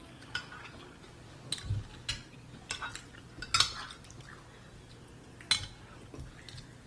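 Metal spoon and fork clinking and scraping against a ceramic soup bowl while scooping soup: a string of scattered sharp clicks, roughly one every second or less.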